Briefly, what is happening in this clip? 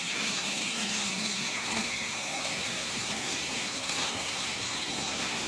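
OO gauge model tank locomotive's small electric motor whirring steadily.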